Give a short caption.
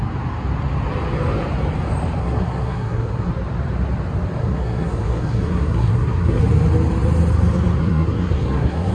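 Road traffic on a busy street.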